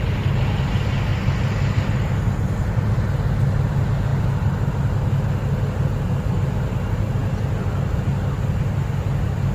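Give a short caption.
Steady low rumble of a large offshore vessel's engines as the ship passes close by.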